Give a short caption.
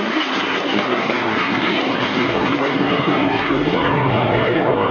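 Jet noise from an F/A-18 Super Hornet's two GE F414 turbofan engines as the fighter banks hard overhead.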